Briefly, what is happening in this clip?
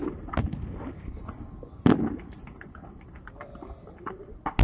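Aerial firework shells bursting.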